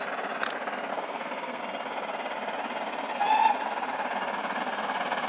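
GWR Hall class 4-6-0 steam locomotive Rood Ashton Hall approaching in the distance, its steady exhaust and running noise growing slowly louder. A brief high note sounds a little past halfway.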